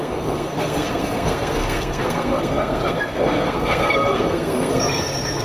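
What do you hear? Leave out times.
Historic tram running over its track with a steady rumble of wheels on rail and a few knocks.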